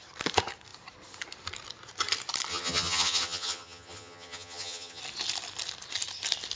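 Plastic and paper packaging crinkling as the accessory bags and white wrapping are handled. The crackles come irregularly, densest about two and a half seconds in, with a sharp click about half a second in.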